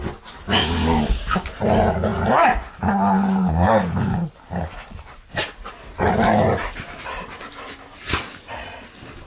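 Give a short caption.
Two dogs, a husky and a tan short-haired dog, play-fighting.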